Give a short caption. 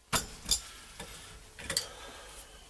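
Scattered sharp metallic clicks and clinks of hand tools and parts on a manual rack-and-pinion steering rack, as the adjuster is worked off the bottom of the rack housing; about half a dozen knocks.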